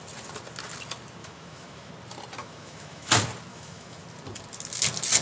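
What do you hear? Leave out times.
Foil trading-card packs handled and torn open: scattered crinkles and rips of the wrappers, with quiet gaps between.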